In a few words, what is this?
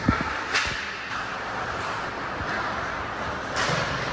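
thump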